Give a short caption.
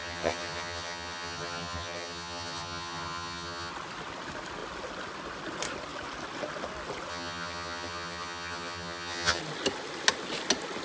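A shallow rocky mountain stream running over stones.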